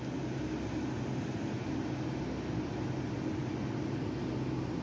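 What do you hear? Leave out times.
Ford Focus 2.0-litre engine idling steadily in the engine bay, an even low hum with no change in speed.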